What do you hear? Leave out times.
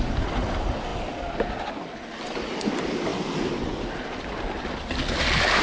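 Mountain bike rolling along a dirt trail with wind rumbling on the microphone.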